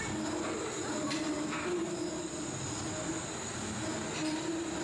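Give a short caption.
Wuppertal Schwebebahn suspended monorail car running in close by, its steel wheels and motor bogies rumbling along the single overhead steel rail, with wavering squeal-like tones over a steady rumble.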